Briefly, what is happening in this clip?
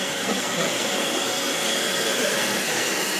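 Roomba robot vacuum running across carpet: a steady whirring of its motor and brushes.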